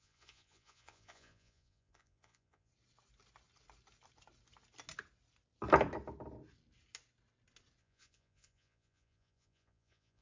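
Small clicks and scratches of a screwdriver backing a jet screw out of a small-engine carburetor, with one loud clunk about five and a half seconds in and a few faint ticks after.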